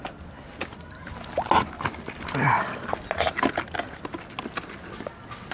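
Live, muddy climbing perch and catfish being dropped into a plastic bucket and shifting about in it: a run of wet slaps, clicks and knocks against the bucket, the sharpest about one and a half seconds in. A few short animal calls come near the end.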